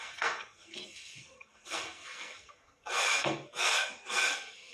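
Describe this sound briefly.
A drawer being pushed and pulled along the runners of a laminated-board bathroom vanity cabinet: a series of short scraping rubs.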